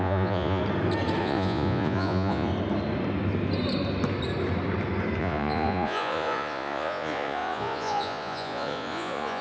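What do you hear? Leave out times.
Live gym sound of a basketball game: a ball bouncing on a hardwood court amid players' and spectators' voices, echoing in a large hall.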